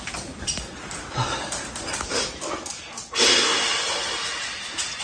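A dog snuffling and breathing, with a sudden breathy rush about three seconds in that fades away over the next two seconds.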